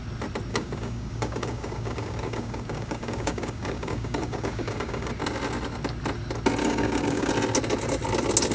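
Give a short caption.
Diesel fuel draining from the loosened drain plug of a 2004 Ford F250 6.0 diesel's fuel water separator, dripping into a bucket underneath.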